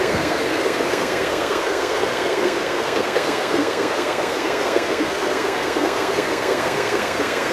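Small woodland stream rushing steadily over rocks in a shallow riffle.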